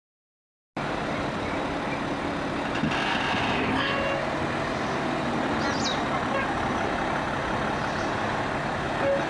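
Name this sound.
car engine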